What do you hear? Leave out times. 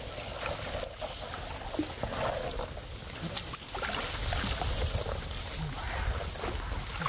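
Water splashing and sloshing as people wade waist-deep in a canal, handling a gill net, with faint scattered voices.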